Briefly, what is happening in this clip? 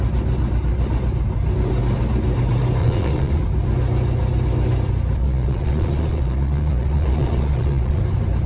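Rutan Defiant's front and rear piston engines both idling at about 900 rpm, heard from inside the cockpit.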